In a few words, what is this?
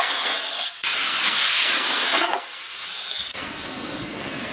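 angle grinder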